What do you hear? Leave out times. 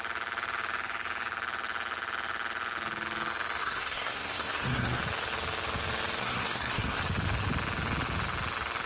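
Handheld rotary tool running steadily with a high whine, its small bit working a white copper ring.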